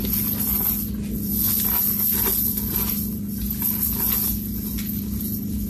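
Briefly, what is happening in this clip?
Cast net being lifted and shaken out on a wet tiled floor: the nylon mesh rustles and scrapes, and the chain weights along its rim drag on the tiles, in irregular strokes over a steady low hum.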